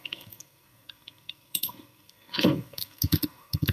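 Computer keyboard and mouse clicks: a few scattered clicks, then a quick run of keystrokes over the last second or so as a word is typed.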